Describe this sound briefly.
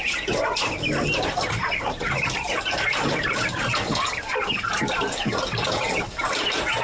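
A cage full of white jumbo Japanese quail chirping and calling, many short overlapping calls with scattered clicks.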